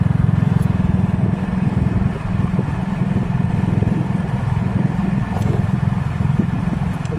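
Motorcycle engine running steadily at cruising speed, a constant low rumble.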